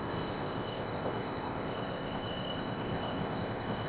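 Rainforest insect chorus: several steady, high-pitched insect tones held over a faint hiss.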